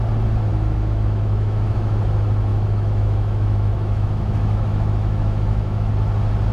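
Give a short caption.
Cessna 172's engine and propeller droning steadily during final approach.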